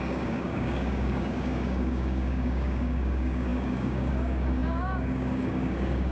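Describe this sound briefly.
Busy street noise: steady traffic rumble with indistinct voices.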